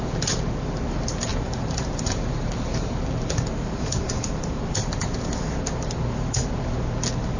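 Plastic 4x4 puzzle cube (V-Cube 4) being twisted and handled: irregular light clicks and clacks of its layers and pieces turning, with a few sharper clacks, the loudest about two-thirds of the way through.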